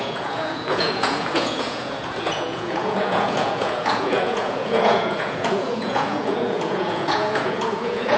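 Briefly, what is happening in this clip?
A table tennis rally: the ball clicking off the paddles and bouncing on the table in a quick run of sharp ticks, repeated through several points. Voices talk in the background.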